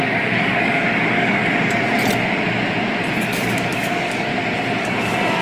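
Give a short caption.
Automatic car wash heard from inside the car: spinning cloth brushes swishing against the glass and body, with spraying water and a steady mechanical hum. A few sharp ticks come through over the steady noise.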